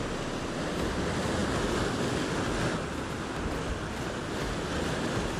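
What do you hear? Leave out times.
Strong wind rushing over the microphone above a rough, choppy sea, with waves breaking and washing close by in a steady roar of noise.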